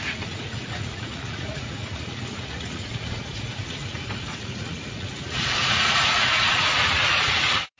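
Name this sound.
frying pan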